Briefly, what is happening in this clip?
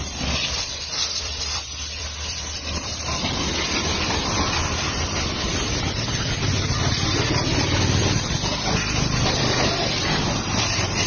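High-pressure water jet spraying onto a motorcycle's engine, exhaust and wheel: a steady hiss with water spattering off the metal and the ground.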